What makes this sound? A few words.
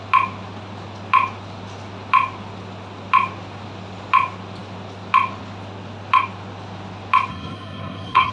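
metronome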